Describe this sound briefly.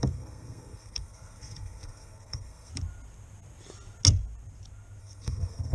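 Plastic clicks and knocks of a replacement wiper blade being handled and pushed onto a car's wiper arm.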